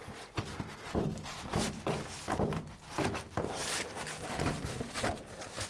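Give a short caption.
Irregular clatter, scraping and knocks of things being handled.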